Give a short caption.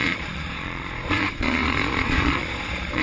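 Dirt bike engine heard from a camera on the rider, revving up through the gears and falling off again and again as the throttle is opened and closed around the track. A few sharp knocks cut through.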